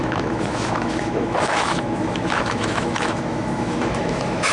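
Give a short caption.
Bakery work sounds: scattered knocks and clatter with a few short swishing noises over a steady background hum.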